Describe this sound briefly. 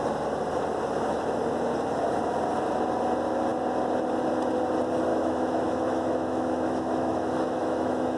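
City bus's diesel engine running steadily as the bus drives along, heard from inside the bus together with constant road noise.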